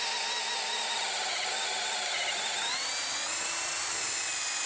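Cordless brushless drill driving a 19 mm auger bit through meranti hardwood in its high-speed gear: a steady loud motor and gearbox whine under load. The pitch sags around one and a half to two and a half seconds in as the bit bites harder, then climbs again.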